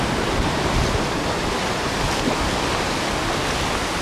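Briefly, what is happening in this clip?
Ocean surf washing in over the shallows, a steady, even rush, with a low rumble of wind on the microphone underneath.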